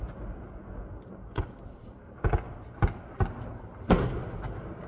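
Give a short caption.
Fireworks display.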